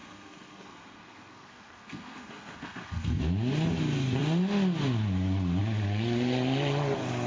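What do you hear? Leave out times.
Rally cars at full speed on a gravel forest stage, engines revving hard up through the gears, the pitch climbing and dropping at each shift.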